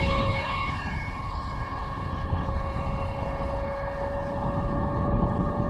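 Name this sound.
RC airplane motor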